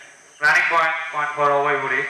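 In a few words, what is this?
shouting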